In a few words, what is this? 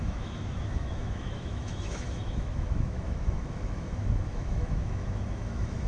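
background rumble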